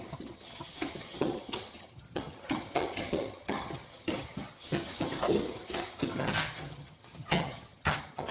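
A can of Lysol disinfectant spray hissing in two bursts of about a second each, among a run of knocks, thumps and footsteps.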